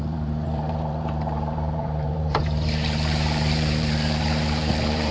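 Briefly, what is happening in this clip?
Steady motor hum.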